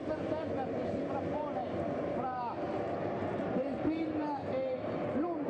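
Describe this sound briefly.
Several Formula 2 racing powerboats' outboard engines running hard in a pack, their overlapping engine notes rising and falling against one another.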